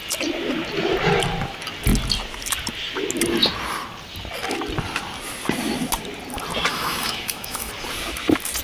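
A person chewing mouthfuls of rice and curry eaten by hand, with soft wet mouth noises and a few sharp clicks and smacks, the loudest two a little past the middle.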